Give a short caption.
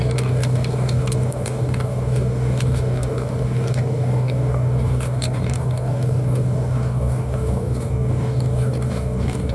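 Cats crunching dry kibble from plastic dishes: many short, crisp crunches and clicks, over a steady low hum.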